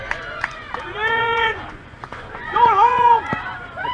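Voices on a softball field giving two long shouted calls, one about a second in and a louder one around three seconds, each held on a steady pitch, while a batter runs out a hit. A few sharp clicks sound in the first second.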